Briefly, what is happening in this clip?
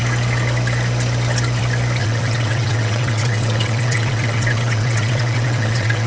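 Saltwater aquarium sump and refugium running: water trickling and splashing steadily over a constant low hum.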